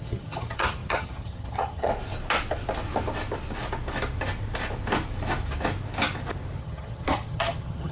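Hand tools clicking and knocking on the metal parts of a moped as its engine is unbolted: irregular sharp clicks, with two louder knocks in quick succession near the end.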